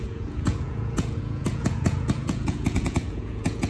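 Paintball markers firing: sharp pops in quick, irregular strings, several a second, over a steady low hum.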